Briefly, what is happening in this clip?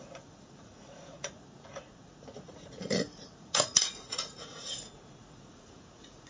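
Metal clicks, scrapes and clinks of a Coleman 288A700 two-mantle pressure lantern being taken apart by hand as its ventilator hood is unscrewed and lifted off.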